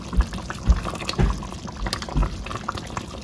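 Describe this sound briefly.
Thick pumpkin stew in an enameled cast-iron Dutch oven, sloshing wetly as a wooden spoon stirs it. The spoon knocks softly against the pot many times.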